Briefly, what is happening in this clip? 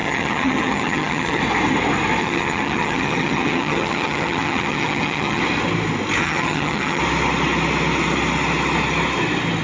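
Massey Ferguson 385 tractor's diesel engine running at raised revs to drive the hydraulic tipping of a loaded brick trolley, with a few clattering knocks as the bricks slide off.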